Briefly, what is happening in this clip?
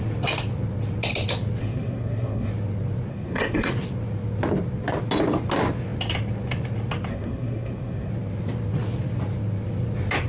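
Sharp clinks and taps of metal alternator parts being handled.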